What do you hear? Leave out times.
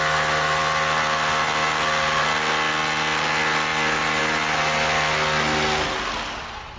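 Corded electric drill boring into a plastered wall, running at steady speed in two long runs.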